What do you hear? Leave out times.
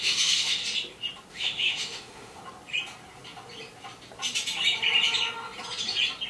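Parrots screaming and squawking through computer speakers.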